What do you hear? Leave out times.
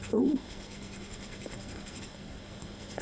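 Copic Ciao alcohol marker's brush nib dabbed and stroked on paper: a few sharp ticks and short scratchy strokes with pauses between.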